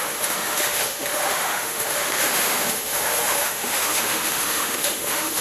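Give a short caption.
Cordless stick vacuum running as its floor head is pushed back and forth over a bare concrete floor, the noise swelling and easing with each stroke.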